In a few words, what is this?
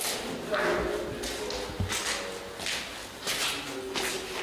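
footsteps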